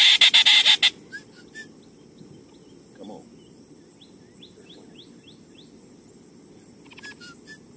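About a second of loud, scratchy rustling right at the microphone, then small birds chirping across the marsh, with a run of quick rising chirps near the middle.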